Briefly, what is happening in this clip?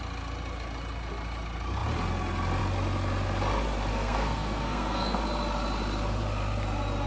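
JCB 3DX backhoe loader's diesel engine running as it works.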